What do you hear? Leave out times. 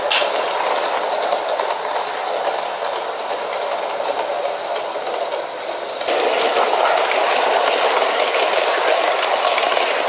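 Model electric train (a 060 EA locomotive hauling double-deck coaches) running along sectional track on a wooden floor, a steady rolling rattle of the wheels on the rails.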